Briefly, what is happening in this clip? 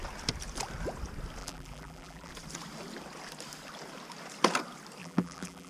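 Kayak paddle strokes and dripping, splashing water on a calm river stretch, recorded close up from the boat, with many small splashes and clicks.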